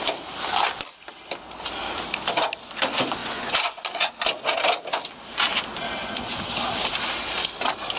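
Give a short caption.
Irregular clicks, knocks and clattering of metal being handled under the raised hood of a van.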